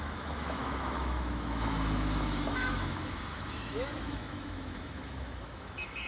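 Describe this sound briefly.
Porsche 911 flat-six engine running loud in slow city traffic.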